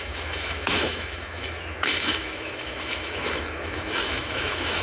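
Two sharp machete chops, about a second apart, cutting into brush or wood. A steady high buzz of forest insects runs underneath.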